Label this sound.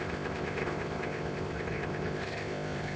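tractor engine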